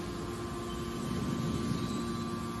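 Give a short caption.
Hydraulic scrap metal baler running, its motor and hydraulic pump giving a steady hum with a constant whine while the rams compress scrap and push out the bale.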